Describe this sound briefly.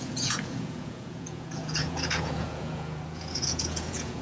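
Small scissors snipping through a strip of stamped paper.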